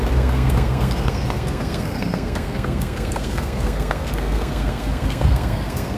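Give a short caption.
Footsteps on stone paving, a run of light clicks, over street ambience.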